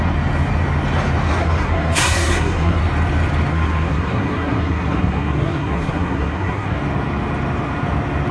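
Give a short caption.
Canadian National diesel locomotive running steadily.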